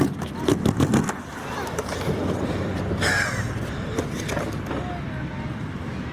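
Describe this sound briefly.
Handling knocks and clicks from a skateboard being turned over and one of its wheels checked for a flat spot close to the microphone.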